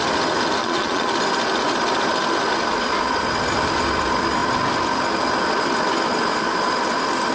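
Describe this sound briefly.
Drill press motor running steadily with a constant whine while its bit cuts a block fed along in a cross-slide vise.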